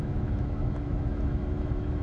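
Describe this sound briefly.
Car engine running with heavy tyre and road rumble, heard through an in-car dashboard camera.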